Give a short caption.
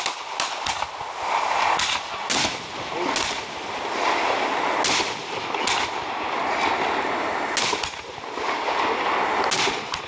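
Fireworks going off: about two dozen sharp bangs and pops at irregular intervals, some in quick clusters, over continuous background noise.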